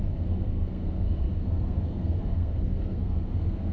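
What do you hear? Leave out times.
Steady low rumble of engine and tyres from a vehicle travelling at motorway speed.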